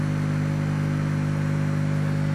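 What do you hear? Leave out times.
Aquarium pump humming steadily, an even electric drone with no change.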